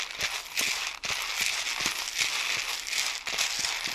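Freshly roasted coffee beans stirred with a spoon in a small bowl to cool them, giving many small irregular clicks and rattles over a steady hiss.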